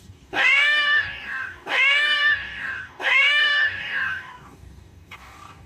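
Domestic cat meowing three times in quick succession, each meow loud and drawn out for about a second.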